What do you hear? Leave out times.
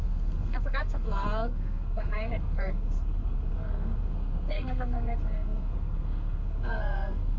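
A woman talking inside a semi-truck cab over the low rumble of the truck's diesel engine.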